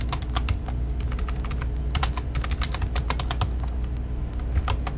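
Computer keyboard being typed on: irregular runs of key clicks, with a pause of about a second past the middle, over a low steady hum.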